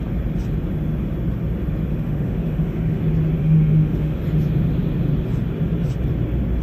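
Steady low background hum and rumble, with a low drone swelling briefly about four seconds in, and a few faint ticks of an ink pen touching paper.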